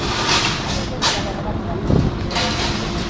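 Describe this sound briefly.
Tracked bomb-disposal robot crawling over grass, its drive motors running with a steady hum under onlookers' voices.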